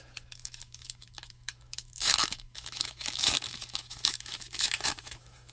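Foil wrapper of a 2022 Topps Pro Debut baseball-card pack being torn open and crinkled: a run of irregular crackles and rips, loudest two to three and a half seconds in.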